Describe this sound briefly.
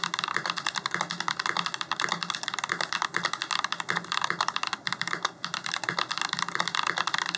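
Continuous typing on a compact mechanical keyboard fitted with Ashkeebs Amethyst tactile switches, lubed and on 63 g springs.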